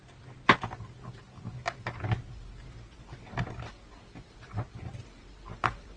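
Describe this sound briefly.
A metal screwdriver tip knocking and scraping against a plastic tub as it is worked through a bath of liquid: scattered light clicks and small splashes.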